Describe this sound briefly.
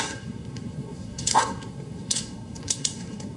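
A small plastic toy clicking and tapping as it is handled and set down on a tabletop and book.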